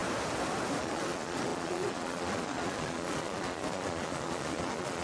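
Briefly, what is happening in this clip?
Rushing white water churning down a man-made rapids channel, a loud, steady torrent.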